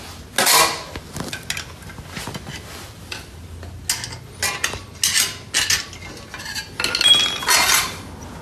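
Sharp metal clanks and clinks from a homemade louver punch die, a steel punch in an aluminium base, being handled and pried open with a screwdriver. The loudest knock comes about half a second in, with a quick cluster of clinks near the end.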